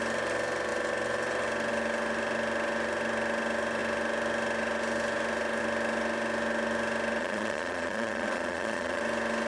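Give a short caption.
Film projector running: a steady motor hum with several held tones over the fast, even clatter of the film-advance mechanism.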